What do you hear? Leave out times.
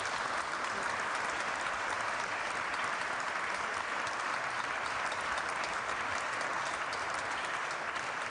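Audience applauding: a few scattered claps.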